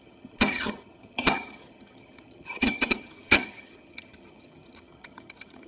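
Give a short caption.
Kitten eating wet cat food and kibble from a plate, with soft chewing and lapping clicks throughout over a steady faint hum.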